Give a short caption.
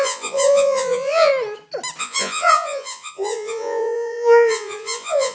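Alaskan malamute crying: a near-continuous string of high, wavering whines that bend up and down in pitch.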